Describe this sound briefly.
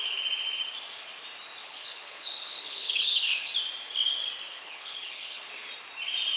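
Small songbirds singing: a run of varied high phrases.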